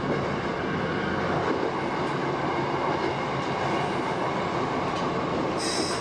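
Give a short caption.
Shin-Keisei 8000-series electric train running, heard from the driver's cab: steady wheel and running noise with occasional clicks over rail joints.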